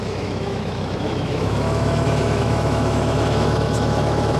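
Tractor engine running steadily, its note growing louder and fuller about two seconds in as it takes on more throttle or load.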